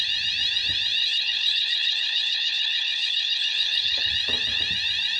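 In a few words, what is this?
fire alarm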